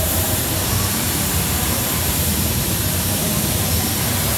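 TIG welding arc burning steadily on a pipe root pass: an even hiss with a low hum underneath.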